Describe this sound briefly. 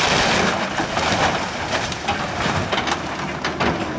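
Hydraulic excavator demolishing a wood-frame house: a steady run of cracking, splintering and crunching timber and siding as the walls are crushed and debris falls, over the hum of the excavator's engine.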